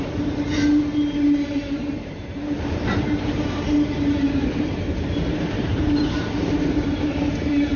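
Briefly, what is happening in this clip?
A CSX freight train's multilevel autorack cars rolling past at a grade crossing. The wheels on the rail make a steady, loud rumble, with a continuous low tone humming through it.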